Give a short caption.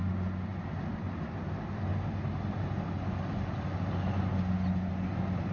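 Kubota DC70 combine harvester's diesel engine running steadily at a constant pitch as it cuts and threshes rice, with a steady mechanical noise over the engine hum.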